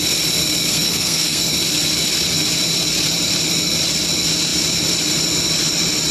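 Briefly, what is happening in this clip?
Handheld 1 kW fiber laser welding gun firing along a seam.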